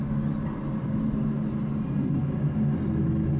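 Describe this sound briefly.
Eerie low groaning drone from the sky, heard through an open window: several low notes sound together, hold, shift pitch in steps and swell and fade.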